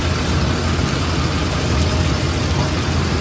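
Steady engine and road rumble of a moving vehicle, an even low drone with no change in pitch.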